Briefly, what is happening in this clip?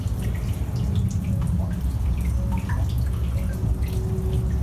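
Water dripping and trickling down a wet, layered varvite rock face into a shallow pool, with scattered drips throughout. A steady low rumble sits underneath.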